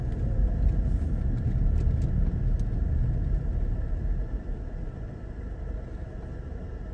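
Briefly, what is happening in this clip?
Car cabin noise.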